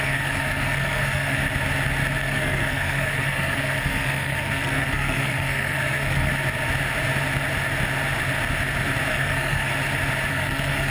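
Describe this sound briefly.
Helicopter in steady cruise flight: a constant drone of rotor and turbine engine noise with a steady whine, unchanging throughout.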